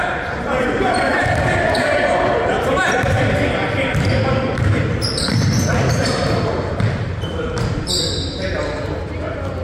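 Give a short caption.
Basketballs being dribbled on a hardwood gym floor: repeated thumps ringing in a large hall, mixed with players' voices.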